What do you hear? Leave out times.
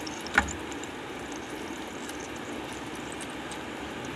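Water boiling in a tilted non-stick frying pan, cooking small potatoes, with a steady bubbling.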